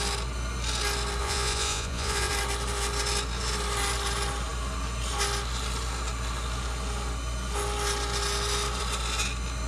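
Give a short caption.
Wood lathe spinning a bloodwood pen blank while a hand-held turning tool cuts it: a rasping scrape of the tool on the wood that comes and goes with each pass, over a steady low hum of the running machine.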